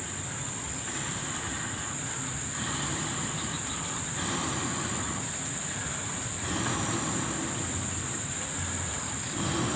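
Steady high-pitched drone of insects, with a softer rushing noise that comes and goes several times.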